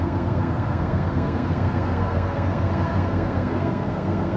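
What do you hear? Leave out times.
Doosan DX225LCA crawler excavator's diesel engine running steadily under working load, with a low rumble and steady machine tones that step up and down in pitch as the boom and bucket move.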